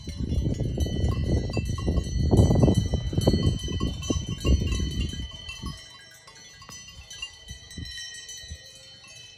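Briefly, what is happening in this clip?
Livestock cowbells clanking and ringing continuously as the animals graze and move.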